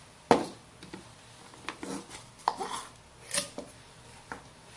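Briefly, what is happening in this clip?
Light clicks, knocks and brief rubbing of plastic, metal and glass coffee gear being handled: an AeroPress filter cap taken off and a French press plunger worked.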